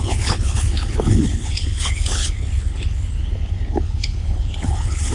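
Macaques biting and chewing corn cobs: scattered short crunches and clicks over a steady low rumble.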